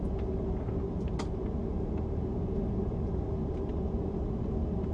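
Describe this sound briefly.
Cabin noise inside an Airbus A330-300 standing still with its engines at idle before takeoff: a steady low rumble with a constant mid-pitched hum, and a few faint clicks.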